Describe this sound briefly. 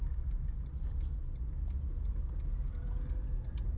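A car driving, a steady low rumble of engine and tyre noise with a few sharp clicks scattered through it.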